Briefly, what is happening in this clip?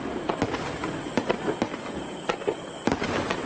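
Aerial fireworks shells bursting in quick succession.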